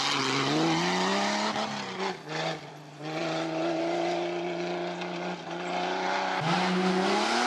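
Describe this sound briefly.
Jeep CJ5 off-road race vehicle's engine revving hard, its pitch climbing and dropping again and again as it accelerates and changes gear, over the noise of tyres on loose dirt and gravel. The sound breaks off abruptly a couple of times.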